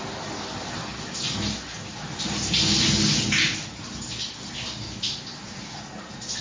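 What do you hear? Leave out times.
Shower running, its spray falling and splattering steadily.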